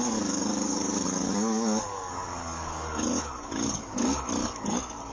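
Yamaha enduro motorcycle engine pulling steadily under throttle. About two seconds in the throttle closes and the engine drops back, then it is given a handful of quick short revs.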